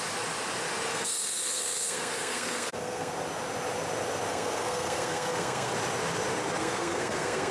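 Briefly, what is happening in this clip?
SEPTA Regional Rail electric multiple-unit train running alongside the platform.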